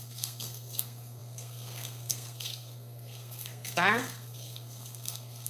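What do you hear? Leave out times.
Half a red-fleshed orange being twisted and pressed on a plastic hand reamer juicer: faint squelching and scraping clicks of the fruit on the ridged cone, over a steady low hum.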